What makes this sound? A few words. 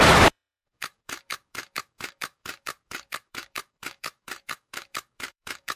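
static and ticking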